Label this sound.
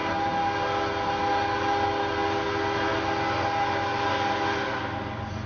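train horn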